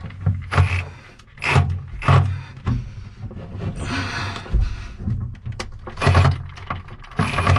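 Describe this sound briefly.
Cordless drill/driver driving screws in short runs to mount a battery charger, amid many knocks and clicks from handling the tool and the screws.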